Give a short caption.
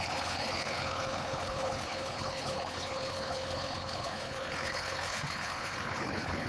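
Massey Ferguson 240 tractor's diesel engine running steadily as it pulls a disc harrow through dry ploughed soil: a constant drone with a steady whine. The sound's tone and level shift abruptly a few times.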